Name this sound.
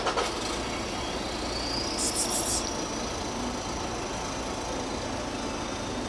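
traffic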